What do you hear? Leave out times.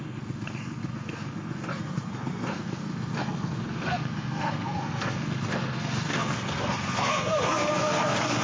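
Yamaha RXZ135 two-stroke single-cylinder motorcycle engine running at low revs as the bike rolls down concrete stairs, growing steadily louder as it comes closer.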